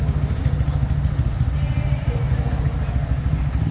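Single-cylinder motorcycle engine idling steadily through an aftermarket stainless-steel exhaust, with a low, even pulsing beat.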